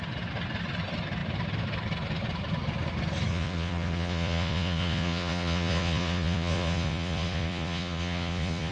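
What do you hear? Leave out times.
KAI CC 203 diesel-electric locomotive hauling fuel tank wagons at low speed.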